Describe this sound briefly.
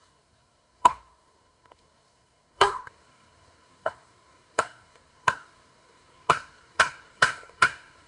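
Wood striking wood as a log is used as a mallet to knock short wooden stumps into the ground.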